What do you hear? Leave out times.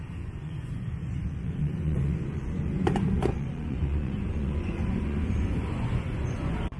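Roadside traffic ambience: a steady low rumble of passing cars and motorbikes.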